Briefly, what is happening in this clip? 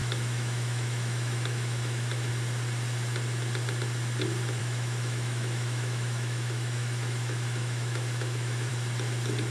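WD Caviar Black 7200 rpm hard drive spinning with a steady hum, with a few faint head seek clicks.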